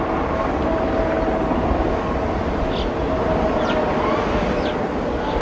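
Electric rack railcar of the Pilatus Railway running uphill on its cog track: a steady rumbling hum with a faint steady whine, and a few faint short chirps about halfway through.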